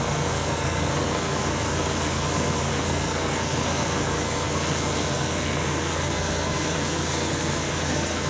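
Kitchen range hood fan running: a steady hum with an even rush of air that does not change, over a pan of sauce simmering on a gas burner.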